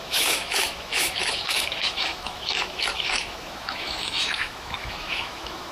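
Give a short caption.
Crunching and scraping.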